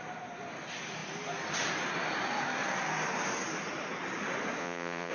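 Road vehicles pulling past close by: a minivan's tyre and engine noise swells and fades, with a short sharp air-brake hiss from a coach bus about one and a half seconds in.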